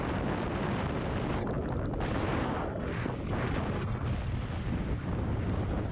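Wind rushing over an action camera's microphone as a mountain bike descends a dirt trail at speed, with a steady low rumble of the tyres over the ground.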